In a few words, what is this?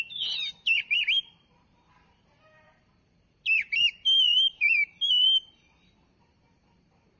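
magpie-robin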